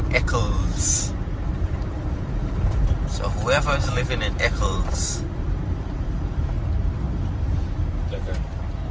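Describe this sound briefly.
Road and engine noise inside a moving car.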